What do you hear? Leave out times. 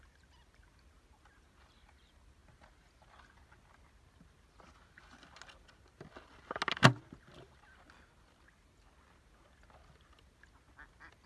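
Waterfowl calling faintly and intermittently.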